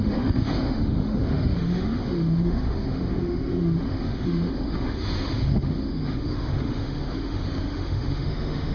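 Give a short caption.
Jet ski engine running, its pitch rising and falling with the throttle, under wind buffeting the microphone and the splash of choppy waves.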